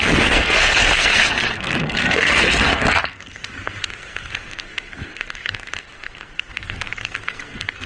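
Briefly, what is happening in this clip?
Whitewater rapids crashing over a raft and onto the camera's microphone: loud rushing and splashing water.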